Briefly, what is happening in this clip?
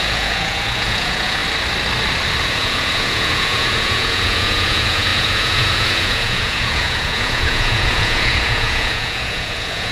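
Go-kart engine running at speed, recorded from on board the kart.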